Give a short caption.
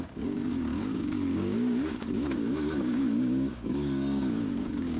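Two-stroke dirt bike engine revving hard and unevenly, the revs rising and falling in quick bursts as it is worked over rough ground.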